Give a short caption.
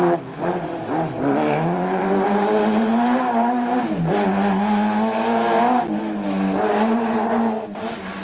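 Rally car engine running hard, its pitch repeatedly rising as it revs up and dropping sharply at each gear change or lift.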